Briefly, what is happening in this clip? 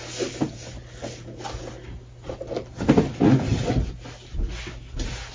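Indistinct murmured voices with small knocks and clicks of objects being handled, over a steady low hum.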